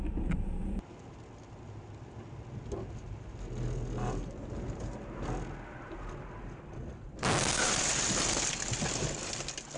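Dashcam car's cabin road noise on a wet road, then a sudden loud crash about seven and a half seconds in, as a vehicle collision with breaking and crunching that fades over a couple of seconds.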